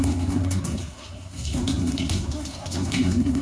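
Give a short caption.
Kitchen tap running into a stainless-steel sink, the water splashing off a lemon as it is rubbed clean by hand under the stream.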